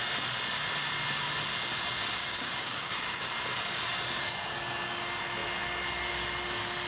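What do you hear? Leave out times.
Oster Classic 76 barber's hair clipper running steadily with a hum and hiss as its blade cuts hair, pushed up the back of the head against the grain.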